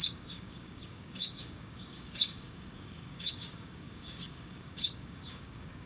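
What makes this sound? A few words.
sparrow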